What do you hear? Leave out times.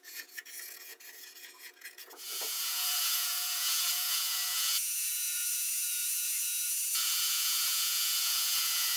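A marker scraping across fir boards in short bursts of strokes.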